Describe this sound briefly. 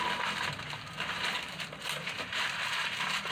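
Something crinkly being handled: a steady crinkling and crackling with scattered sharp clicks.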